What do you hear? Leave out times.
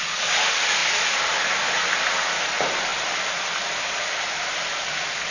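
Small fish deep-frying in hot oil in a kadai.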